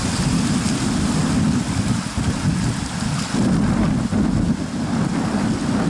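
Wind buffeting the camera's microphone, a loud gusting low rumble.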